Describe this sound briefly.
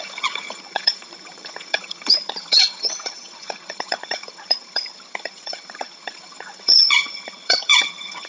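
Eurasian coots calling.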